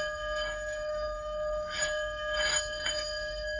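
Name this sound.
chime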